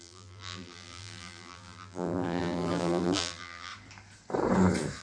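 Lhasa Apso puppy growling twice: a longer growl about two seconds in, then a shorter one near the end.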